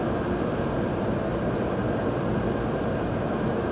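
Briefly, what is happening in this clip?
Steady background noise of a halted Shinkansen and its station.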